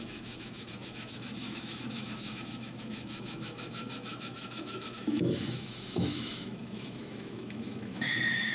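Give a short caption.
Damp cloth rubbing over the chalk-painted surface of a watering can, washing off a water-based inkjet image transfer. The rubbing is steady and soft, with a few short louder knocks.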